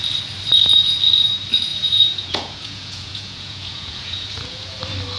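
High-pitched insect trilling that comes in stretches, strongest in the first half and fading later, with a sharp click about halfway through.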